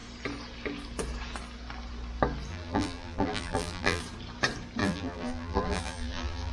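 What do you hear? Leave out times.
Chopped vegetables sizzling in hot oil in a stainless steel wok, stirred with a wooden spatula that scrapes and knocks against the metal pan.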